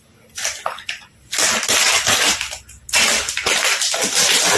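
Hands rubbing and smoothing an oiled polythene sheet on the wooden plate of a papad press: soft plastic rustling and squishing, in several stretches with short pauses.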